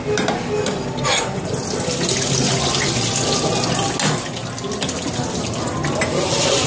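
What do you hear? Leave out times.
Pot of pork and bitter gourd soup boiling with a steady watery bubbling, while a metal ladle skims the foam and clinks against the stainless steel pot several times.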